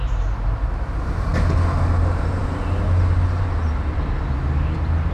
all the mornings of the ... - apr 25 2013 thu
25 April 2013, ~07:00